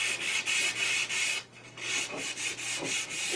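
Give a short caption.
Sandpaper being rubbed by hand along the edge of a wooden board in fast back-and-forth strokes.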